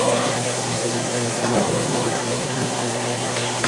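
Steady low hum of room tone in a lecture hall, with two faint clicks near the end.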